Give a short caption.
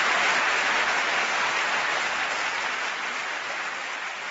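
Audience applause fading out steadily to silence.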